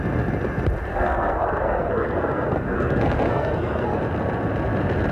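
Deep, continuous rumbling drone of a sound-design soundtrack. About a second in, a rushing, hissing layer swells in over the rumble and then fades back.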